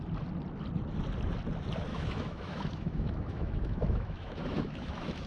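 Wind buffeting the action-camera microphone, with choppy water lapping and splashing against the kayak's hull.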